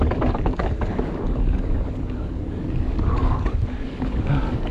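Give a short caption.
Giant Reign 29 full-suspension mountain bike rattling down rough, rocky singletrack: a dense, irregular run of clicks and knocks from the bike over the terrain. A heavy wind rumble on the microphone runs under it.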